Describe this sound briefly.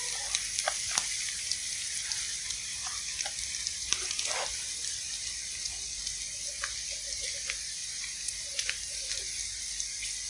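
Oil sizzling in a frying pan as vegetarian mock mackerel pieces shallow-fry with ginger strips, shallots and chili, a steady hiss with scattered sharp crackling pops. The fish is being fried on until it turns golden and crisp.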